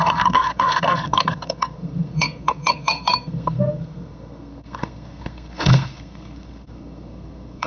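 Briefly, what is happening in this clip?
A utensil stirring mug brownie batter in a ceramic mug, scraping and clinking against the sides in two spells of quick strokes, with one loud knock between them.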